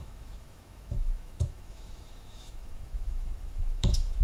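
Handling noise as a knife and a steel ruler are set down on a cutting mat: a couple of light clicks, then a louder cluster of knocks near the end.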